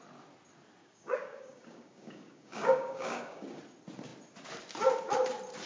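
A mule moving loose over soft arena dirt, with hoofbeats, and three short barking calls about a second and a half apart that stand out louder than the hooves.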